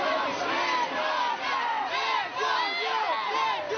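A crowd of protesters shouting and yelling over one another, many raised voices at once, in a confrontation with riot police.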